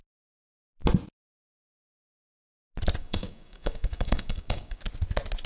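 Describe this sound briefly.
Computer keyboard typing.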